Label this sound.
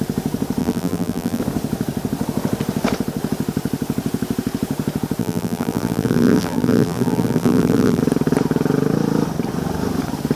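vehicle engine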